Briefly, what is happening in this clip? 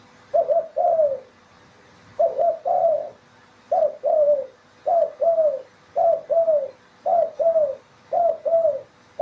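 Spotted dove cooing.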